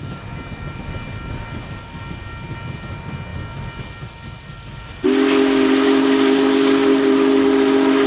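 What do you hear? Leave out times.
Union Pacific Big Boy 4014's steam whistle sounding a chord of several tones in three blasts.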